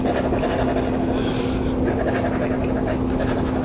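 Scratch-off lottery ticket being scratched off by hand: a steady run of quick, faint scraping strokes across the ticket's coating.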